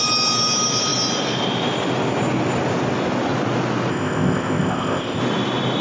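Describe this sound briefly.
Delhi Metro electric train pulling into the station: a steady rumble of wheels on the rails.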